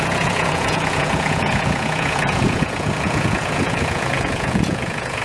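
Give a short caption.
An engine running steadily at idle.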